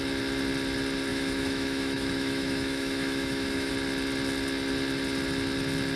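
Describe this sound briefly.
Steady electrical hum, one tone with several overtones, running under the recording.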